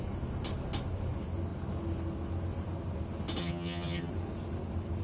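Low, steady rumble of a bus in motion heard from inside, with sharp clinks and rattles a few times: a couple near the start and a cluster about three and a half seconds in.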